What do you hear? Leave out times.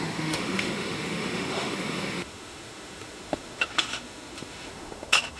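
Water poured into a cooking pot, with scattered clicks and knocks from handling cookware and food packages.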